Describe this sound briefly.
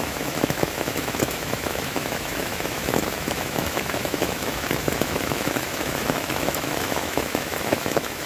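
Steady heavy rain falling on a concrete lane and dense foliage: an even hiss, dotted with many sharp hits of single drops.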